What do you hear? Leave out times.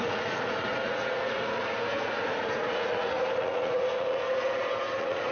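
Several Formula 500 winged speedway cars race around a dirt oval with their engines running flat out, a steady high-pitched drone.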